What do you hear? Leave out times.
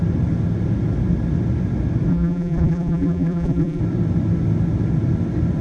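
Steady low rumble of a Boeing 777-200ER cabin in flight: the GE90 engines and airflow noise heard from a window seat beside the engine, with a faint steady whine above the rumble.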